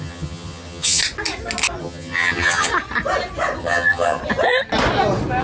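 Indistinct voices talking, with several sharp clicks or knocks between about a half and two and a half seconds in, and an abrupt switch to a louder, busier sound near the end.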